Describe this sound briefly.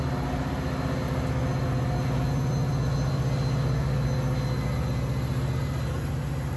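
Diesel engine of a Metra EMD F40PH locomotive running with a steady low drone at the head of a stopped commuter train.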